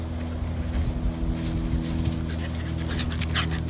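A ten-week-old German Shepherd puppy panting in quick short breaths, starting about one and a half seconds in, over a faint steady low hum.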